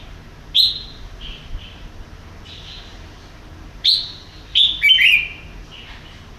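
Red-whiskered bulbul calling from its cage: short, sharp chirps, one loud note about a second in and a quick cluster of louder calls around four to five seconds, with softer chirps in between.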